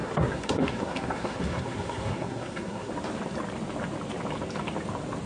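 A pot of Ukazi soup simmering on the stove: steady bubbling with small pops. Two sharp knocks come about half a second in.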